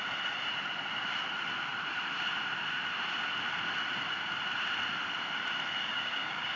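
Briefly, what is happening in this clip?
F-16 Fighting Falcon's jet engine idling on the ground, kept running for hot-pit refueling: a loud, steady whine with two high tones over a continuous rush of engine noise.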